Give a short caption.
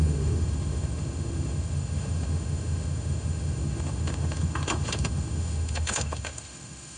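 Truck engine running, heard from inside the cab.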